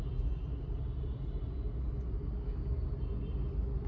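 Steady low rumble inside a Maruti Suzuki Brezza's cabin, with a few faint ticks.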